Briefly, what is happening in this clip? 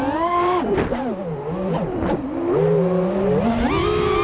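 FPV racing quadcopter's brushless motors and propellers whining as heard from its onboard camera.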